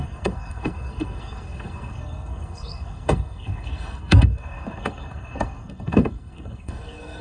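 Range Rover interior fittings being worked: a run of sharp clicks and thunks, the loudest about halfway through as the boot floor panel is handled. Near the end the steady hum of an electric motor begins as a power-folding rear seat starts to move.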